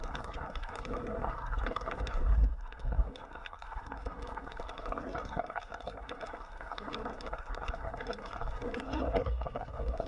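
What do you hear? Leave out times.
Underwater water noise around a diver's camera: bubbling and sloshing with a low rumble and scattered knocks, over a steady hum.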